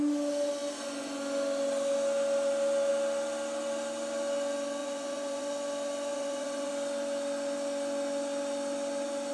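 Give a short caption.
Hydraulic press's pump running with a steady hum while the ram forces a piston down into a steel cylinder die.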